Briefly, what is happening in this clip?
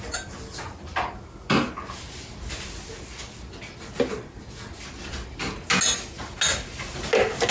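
Kitchenware clatter: scattered clinks, taps and knocks of glass jars, a jar lid, a spoon and a small glass bowl on a counter and wooden cutting board.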